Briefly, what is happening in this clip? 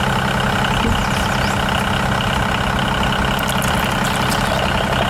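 Steady engine-like running from a miniature stationary engine model belt-driving a small grape crusher, with a few sharp clicks standing out over it.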